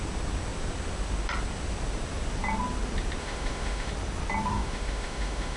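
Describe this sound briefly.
Steady low hum and hiss of room noise.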